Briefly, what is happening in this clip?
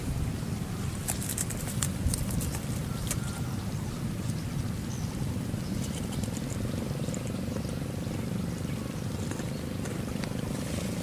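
Steady low outdoor background rumble.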